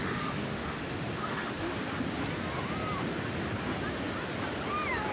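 Steady wash of ocean surf breaking on a beach, with faint short high calls, like distant beachgoers' voices, now and then.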